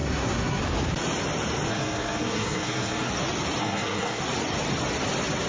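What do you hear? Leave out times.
Loud, steady rushing of floodwater.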